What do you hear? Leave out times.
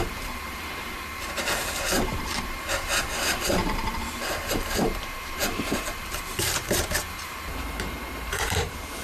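Hand-pushed carving chisel cutting into wood: short, sharp slicing and scraping cuts in irregular bursts, with quiet pauses between them.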